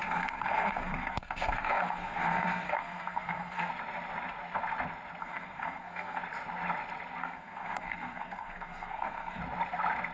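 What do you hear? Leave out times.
Water rushing and splashing along the hull of a 505 racing dinghy under sail, with wind on the microphone.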